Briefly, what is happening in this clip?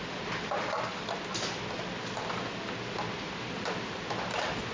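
Bare hard drives being handled and fitted into a multi-bay drive dock: scattered clicks and light knocks of plastic and metal.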